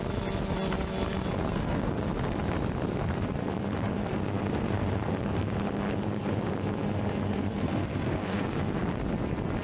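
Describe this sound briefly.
Camera drone's electric motors and propellers running steadily in flight, a constant hum with a thin high whine, the pitch swelling and easing now and then, under wind buffeting the microphone.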